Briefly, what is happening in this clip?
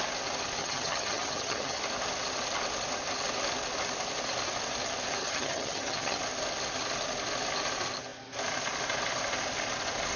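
Small Lego Technic electric motor and its plastic gearing running steadily with a whirring, driving a wheeled carriage along a long rod.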